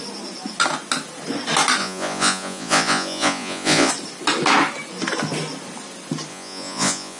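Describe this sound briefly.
Irregular small clicks and taps of a screwdriver on the terminal screws of plastic electrical switches on a wooden wiring board, with wire being handled and fitted; the loudest click comes late.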